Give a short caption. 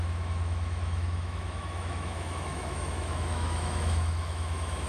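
Long Island Rail Road bilevel commuter train rolling along a station platform: a steady loud low rumble and rolling noise with a faint high whine that slowly falls in pitch.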